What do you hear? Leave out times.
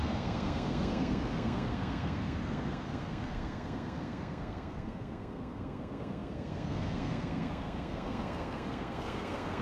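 Stormy sea surf breaking on a pebble beach: waves crash and rush up the shingle.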